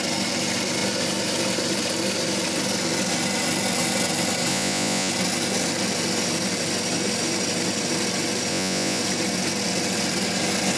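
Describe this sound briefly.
Electric pump motor running steadily with a constant hum, while water jets from a hand-held spray wand into a metal bucket with a hiss.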